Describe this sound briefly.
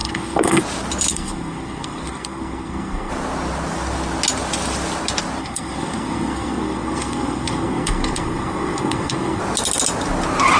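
Hand tools working on a personal-watercraft engine: scattered metallic clicks, knocks and clinks of a socket ratchet and loose parts.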